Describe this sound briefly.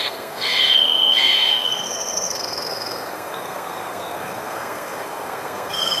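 Spring woodland ambience.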